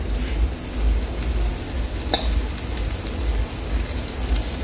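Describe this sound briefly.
Onion, garlic and green chilli frying in a small iron pan, sizzling steadily, while boiled cassia tora leaves are tipped in and stirred through.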